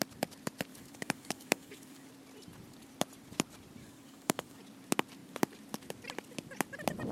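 Boxing gloves smacking against focus mitts in quick, irregular strikes, a few tenths of a second apart, with short pauses between combinations.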